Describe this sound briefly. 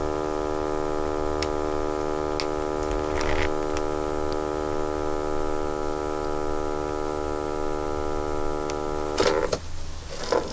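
A steady electrical hum with many even overtones.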